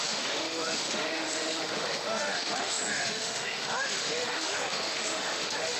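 Indistinct chatter of a crowd, many voices overlapping, with scattered light clicks and clatter.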